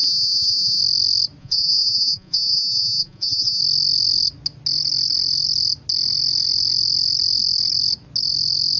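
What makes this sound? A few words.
cricket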